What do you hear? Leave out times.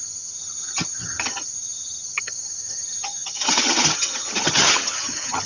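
Steady high-pitched insect buzz.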